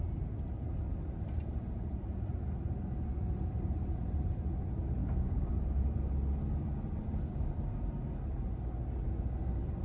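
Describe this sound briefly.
A car being driven, a steady low rumble of engine and road noise, with a few light ticks.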